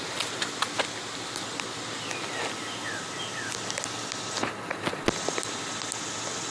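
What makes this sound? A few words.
wasp and cicada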